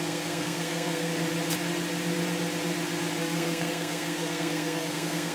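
Steady buzzy machine hum over a faint hiss, with one faint click about one and a half seconds in.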